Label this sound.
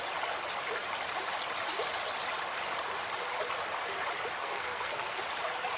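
stream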